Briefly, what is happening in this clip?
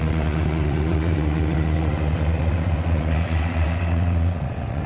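Kubota rice combine harvester's diesel engine running hard while bogged in deep mud.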